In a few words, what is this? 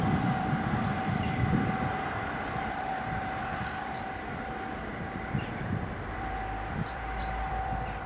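diesel locomotive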